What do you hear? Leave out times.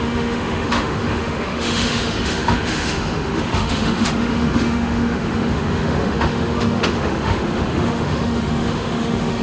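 Passenger train coaches rolling past on the rails: a steady running noise with a constant hum, and scattered clicks of the wheels over rail joints.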